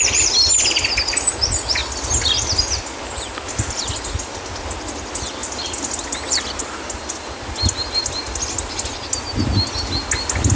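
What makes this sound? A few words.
birds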